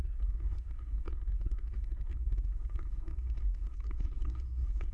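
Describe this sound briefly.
Car driving along a slushy, icy road, heard from a camera mounted on its hood: a steady low rumble of wind and road noise.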